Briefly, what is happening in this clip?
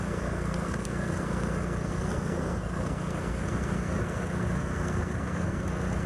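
Motorcycle engine running at a steady cruise, a constant hum under a heavy, even rush of wind and road noise.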